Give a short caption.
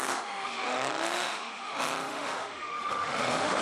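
A car doing donuts: its engine revs up and down over and over while the tires squeal and skid on the asphalt.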